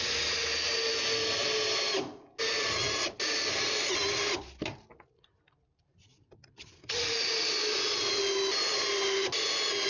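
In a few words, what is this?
impact driver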